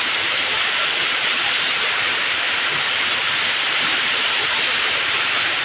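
Steady hiss of chopped bitter gourd frying in a wok over a portable gas burner mounted on an LPG cylinder, the sizzle and the burner's flame blending into one even sound.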